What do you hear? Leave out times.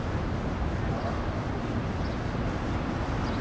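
Steady low rumbling outdoor noise, wind buffeting the camera microphone.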